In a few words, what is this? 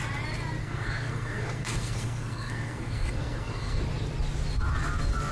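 bird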